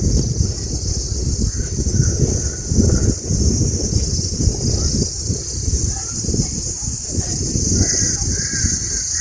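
Steady high-pitched insect drone from the surrounding forest, with short bird calls repeating through the second half and a low, uneven rumble underneath.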